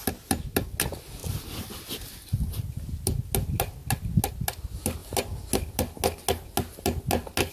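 Fencing hammer driving fence staples into a wooden fence post to hold the woven wire. A few scattered knocks come first, then from about three seconds in a steady run of sharp strikes at about three a second.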